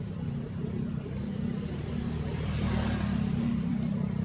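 A low, steady engine rumble, with a rushing noise that swells and fades about two and a half to three and a half seconds in.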